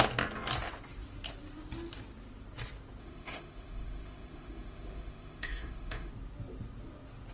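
Light clinks of watercolour painting gear being handled on the desk: a quick cluster of taps about half a second in, a few faint taps after, and two short ringing clinks about five and a half seconds in.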